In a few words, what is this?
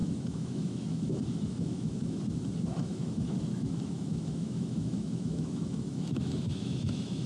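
keyboard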